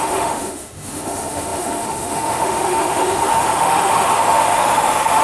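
Sherline micro lathe running free: its motor and belt-driven spindle make a steady mechanical whine that dips briefly about half a second in, then gets gradually louder. The owner finds it noisy for its size and can't tell whether the noise comes from the motor or from the headstock's sealed spindle bearings.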